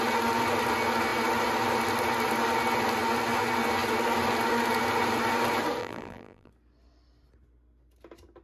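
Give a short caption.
Blendtec Total Blender running steadily on its Whole Juice program with a full jar of protein shake.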